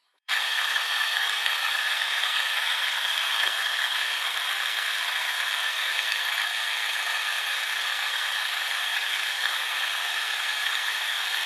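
Small 12-volt portable air compressor running steadily, pumping up a car tyre through a hose on the valve stem. It starts abruptly about half a second in and runs with an even, high-pitched buzz.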